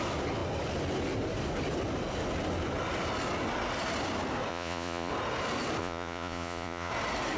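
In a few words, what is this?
freight train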